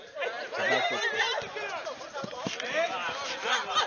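Several people's voices overlapping, talking and calling out at once: excited chatter with no single clear speaker.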